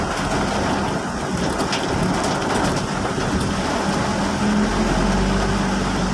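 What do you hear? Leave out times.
Steady rain mixed with a moving vehicle's engine running and its tyres on a wet road.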